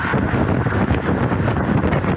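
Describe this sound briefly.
Steady wind buffeting the microphone of a bike-mounted camera on a road bike moving at about 25 mph.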